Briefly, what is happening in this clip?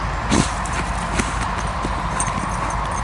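A small dog digging in dry soil with its front paws: rapid scratching and scrabbling.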